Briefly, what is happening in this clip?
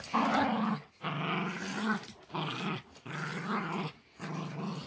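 Dogs growling in play while tugging on a plush toy.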